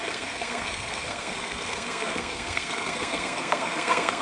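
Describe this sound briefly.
Shallow stream running and trickling, a steady rush of water with a few light clicks scattered through.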